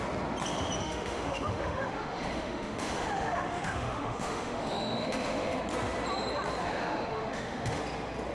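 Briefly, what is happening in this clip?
Badminton rallies: repeated sharp racket strikes on the shuttlecock and short shoe squeaks on the court floor, over steady background chatter.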